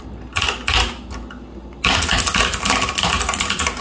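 MX-style mechanical keyboard switches, a mix of clicky blues with tactile and linear testers, typed on: a short cluster of keystrokes about half a second in, then fast continuous typing, a rapid clatter of key clicks, from about two seconds in.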